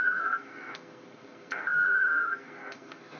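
WINMOR four-tone FSK digital-mode data bursts on an HF amateur radio sound-card link: two short warbling bursts about two seconds apart as the stations exchange acknowledgement frames after the message transfer completes. A few short clicks come between the bursts.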